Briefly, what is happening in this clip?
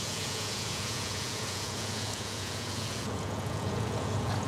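Hoisin sauce and water sizzling in a hot wok of fried garlic, ginger and spices as it is stirred.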